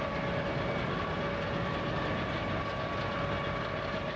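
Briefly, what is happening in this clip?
Kolomna 5D49 V16 diesel engine of a BR232 'Ludmilla' locomotive running, heard close up in the engine room: a loud, steady mechanical din with a steady whine over it.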